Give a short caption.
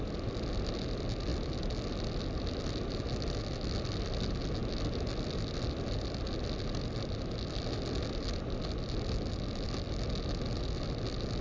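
Loud, steady wind rushing over the microphone of a camera mounted on a bicycle descending a mountain road at speed.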